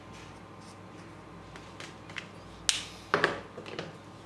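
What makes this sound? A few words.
marker cap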